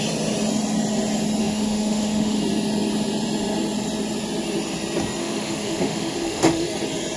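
SUPRA VCS-4093 robot vacuum cleaner running in auto-cleaning mode: a steady motor whir with a low hum. A single sharp knock sounds about two-thirds of the way through, with a couple of faint ticks just before it.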